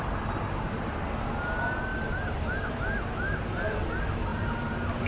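An emergency vehicle's siren starts with a rising wail, then switches to a fast up-and-down yelp, heard under steady city street traffic noise.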